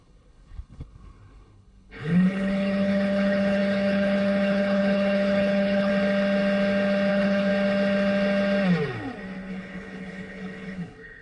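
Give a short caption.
RCBS ChargeMaster 1500 powder dispenser's motor spinning its drop tube to throw a powder charge.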